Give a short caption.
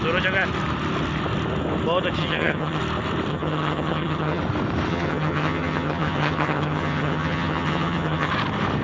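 Steady wind rush and road and engine noise heard from a vehicle moving along a road, with wind buffeting the microphone.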